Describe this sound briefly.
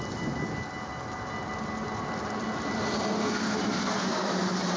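Level-crossing warning bells ringing steadily as a Sprinter commuter train passes over the crossing.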